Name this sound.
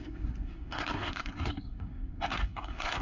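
plastic packaging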